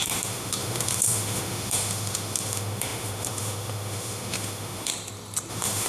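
Scattered light ticks and clinks as a hand lays fresh eucalyptus leaves into a stainless steel pot of water, with a faint steady low hum underneath.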